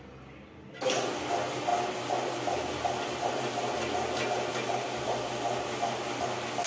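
Compact 13-inch floor polisher's 0.75 HP motor switched on by its handle lever about half a second in, then running steadily as it drives a pad on the floor, with a low hum under a rough steady whirr; it cuts off near the end.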